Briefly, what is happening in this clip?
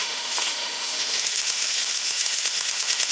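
Mechanical power hammer rapidly pounding a red-hot steel bar between its dies.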